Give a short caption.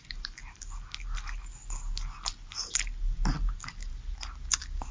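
Chihuahua eating a banana, licking and chewing with many quick wet mouth clicks and smacks.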